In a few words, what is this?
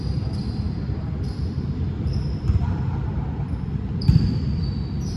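basketball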